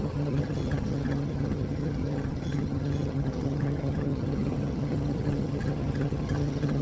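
Caterpillar C13 ACERT diesel engine of a NABI 40-SFW transit bus, heard from the rear seats inside the bus, running steadily with a deep even drone. A faint regular ticking, about two a second, sits above it.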